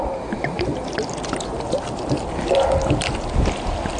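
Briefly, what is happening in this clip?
White wine poured from a glass bottle into a metal roasting tray of lamb shanks, splashing and trickling over the meat and pooling in the pan.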